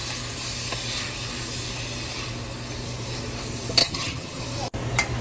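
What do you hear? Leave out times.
Shrimp sizzling as they fry in oil in a stainless steel pan.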